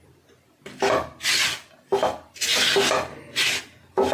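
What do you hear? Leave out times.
Silicone spatula scraping and stirring crumbly besan (gram flour) in ghee across a nonstick kadhai, in irregular strokes with short pauses: the besan being roasted on a low flame.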